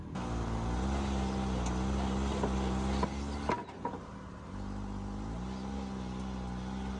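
An engine revved and held for about three seconds, dropping back just after the middle with a couple of clicks, then revved and held again for nearly three seconds before easing off near the end.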